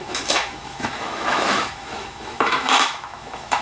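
Hard plastic casing of a Back2Life massage machine being handled: scattered clicks and knocks, the sharpest about three seconds in, with a short soft rubbing sound between them.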